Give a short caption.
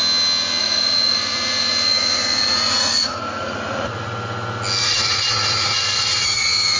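Small tabletop table saw running, its blade cutting through thin planed-down masonite board.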